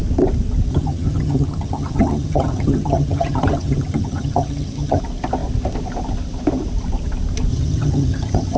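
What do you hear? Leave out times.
Fishing boat moving slowly at trolling speed: a steady low motor hum and rumble, with wind on the microphone and frequent short knocks of water slapping the hull.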